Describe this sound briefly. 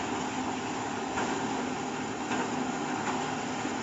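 Hydraulic chopped-hay bagging baler running: its electric motor and hydraulic pump give a steady hum, with occasional light knocks.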